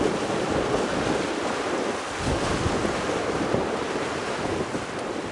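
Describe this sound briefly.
Wind gusting on the microphone over a steady rush of sea noise: an uneven, rumbling wash with no engine tone heard.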